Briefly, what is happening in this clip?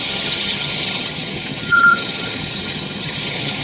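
Pork belly slices sizzling in a small stainless steel frying pan, a steady hiss of frying fat.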